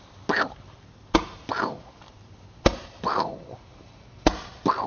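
Roman candle firing its balls in turn, three shots about one and a half seconds apart: each a sharp crack followed by a short whoosh that falls in pitch.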